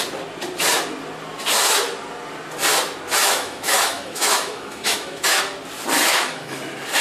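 Steel notched trowel scraping tile adhesive across the back of a large polished floor tile, back-buttering it before laying. About eleven quick scraping strokes, one to two a second.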